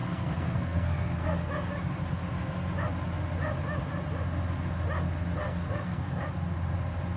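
Kubota DC-93 combine harvester's diesel engine running steadily under load as it harvests rice in soft mud. An irregular series of short high-pitched chirps or yelps sounds over it from about a second in.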